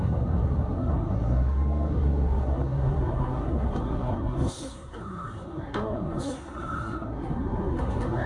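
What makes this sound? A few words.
truck engine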